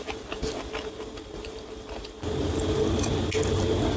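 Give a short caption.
Close-up eating sounds: chewing and crunching with many sharp mouth clicks and smacks, over a steady low hum.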